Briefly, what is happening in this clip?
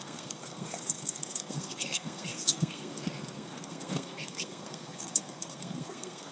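Wing flutters and scattered taps and clicks of American goldfinches feeding at a tube seed feeder, with short high twitters.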